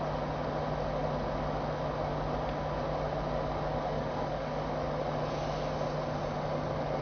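Steady background hiss with a constant low hum: the recording microphone's room tone between narration.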